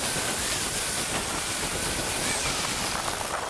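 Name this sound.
angle grinder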